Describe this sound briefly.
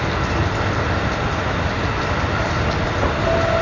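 JR West 223 series electric train running along the track, heard from inside the cab: a steady rumble of wheels on rail.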